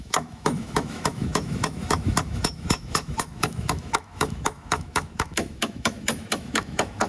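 Claw hammer driving nails through a galvanized metal hurricane tie into a wooden roof truss and top plate. A quick, steady run of strikes, about four or five a second, stops shortly before the end.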